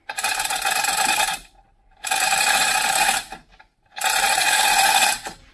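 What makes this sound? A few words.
chain hoist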